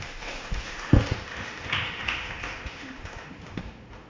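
Handling noise at a wooden pulpit as a tablet is set down and hands are placed on it: scattered taps and knocks, one loud thump about a second in, and a short rustle about two seconds in.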